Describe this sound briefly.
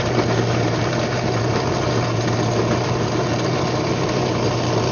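Drill press running steadily with a constant low hum as a small bit bores down through the nozzle into a cured homemade ammonium perchlorate composite rocket motor.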